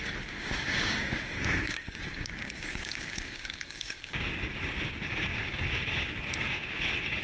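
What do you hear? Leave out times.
Strong gusting wind rushing through frost-covered bare treetops, with wind buffeting the microphone in a low rumble.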